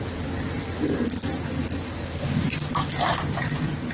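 Knife blade cutting into a scored bar of dry white soap, small cubes breaking off with faint, crisp crunches and crackles that are thickest about two and a half to three seconds in.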